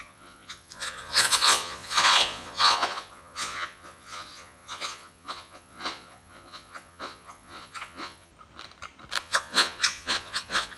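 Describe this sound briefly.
Close-up crunching and chewing of small crabs eaten whole, their shells cracking between the teeth with a crisp crunch. The crunching comes in bursts of rapid crackles with quieter chewing between.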